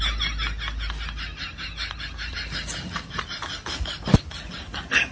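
A crowd of children laughing and giggling in quick, repeated bursts.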